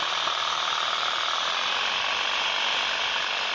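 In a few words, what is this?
power saw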